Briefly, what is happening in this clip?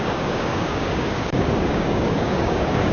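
Ocean surf.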